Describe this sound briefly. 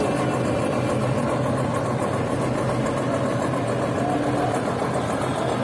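An engine running steadily at idle, a constant hum that stays level throughout.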